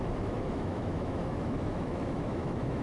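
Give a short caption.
Car interior noise while driving on a snow-covered road.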